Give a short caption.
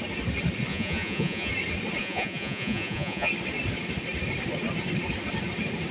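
Train running, heard from inside a coach: a steady low rumble of wheels on track.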